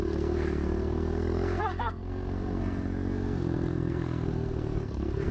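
Kawasaki KLX110 pit bike's small air-cooled four-stroke single-cylinder engine running as it is ridden, its pitch dipping and rising with the throttle. There is a short high wavering sound about one and a half seconds in.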